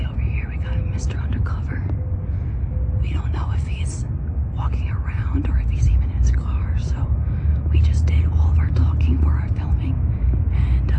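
Hushed whispering voices, over a steady low rumble.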